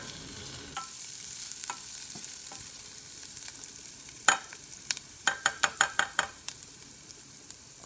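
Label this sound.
frying onions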